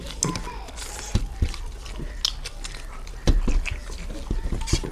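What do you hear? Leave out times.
Fingers mixing rice and egg-curry gravy and scraping it up off stainless steel plates, with close-miked wet chewing: a continuous run of small, irregular clicks and scrapes.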